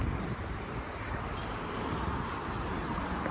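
Steady low rumble and hiss of outdoor background noise, with a few faint light knocks and no clear single source standing out.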